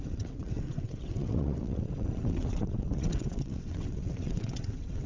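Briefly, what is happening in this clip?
Kona Honzo ST hardtail mountain bike ridden along dirt singletrack: wind rushing over the action camera's microphone, tyres running on dirt, and the bike clattering and rattling over rough ground throughout.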